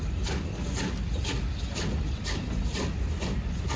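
A steam train running, with a low rumble and a regular beat about twice a second.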